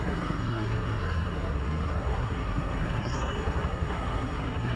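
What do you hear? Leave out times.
Harley-Davidson Street Rod 750's V-twin engine running at low speed as the bike rolls slowly, with a steady low pulsing exhaust beat.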